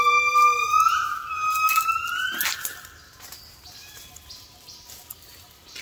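Southern yellow-cheeked gibbon singing: two long, loud notes, the second rising steadily and ending in a sharp upward sweep about two and a half seconds in. After that only faint forest background remains.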